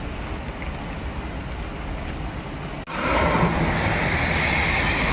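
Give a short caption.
Heavy rain falling on wet pavement: a steady hiss with a low rumble of wind on the microphone.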